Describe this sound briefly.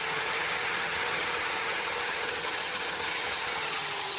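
Electric angle grinder with a thin cut-off wheel cutting slits into a strip of sheet metal. The motor runs at a steady pitch and dips slightly when loaded, while a shrill cutting hiss comes in three stretches as the wheel bites the metal.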